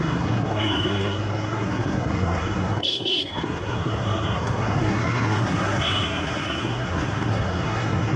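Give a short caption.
Motorbike riding through street traffic: steady engine and road noise, with vehicle horns honking repeatedly in short toots of different pitches.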